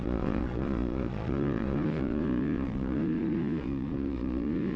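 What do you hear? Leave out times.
Yamaha YZ250FX dirt bike's 250cc four-stroke single-cylinder engine under way, revving up and dropping back again and again as the throttle is worked and gears are changed.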